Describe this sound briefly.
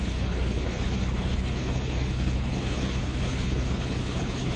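Cessna 152's four-cylinder Lycoming engine and propeller running steadily in flight, heard from inside the cockpit as a loud, even drone with airflow noise.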